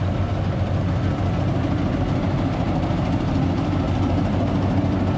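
Rice combine harvester (102 PRO) running steadily as it cuts storm-flattened rice: engine, cutter bar and threshing drum together making a loud, even mechanical noise with a faint high whine over it.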